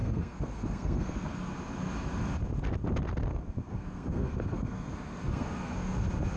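Wind buffeting the microphone over the steady drone of a boat's engines running under way, with a few brief clicks a little after two and a half seconds in.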